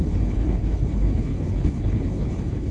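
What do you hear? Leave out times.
Steady cabin noise of an Airbus A320 jetliner on final approach: the low rumble of its engines and rushing airflow, with a faint steady high whine on top.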